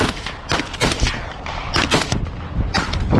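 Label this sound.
gunshot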